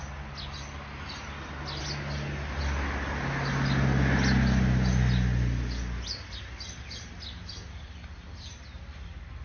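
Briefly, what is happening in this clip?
Small birds chirping over and over in short high notes.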